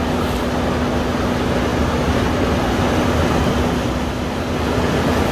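Sea surf washing over and around coastal rocks: a steady wash of noise that eases slightly about four seconds in. A steady low hum runs under it.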